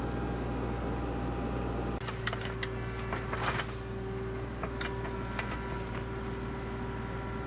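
Tracked excavator's diesel engine running steadily, with a steady whine heard after an abrupt change about two seconds in and a few knocks.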